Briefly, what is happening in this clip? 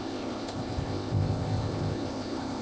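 TIG welding arc on 3/16-inch steel, burning with a steady hiss as the bead is laid.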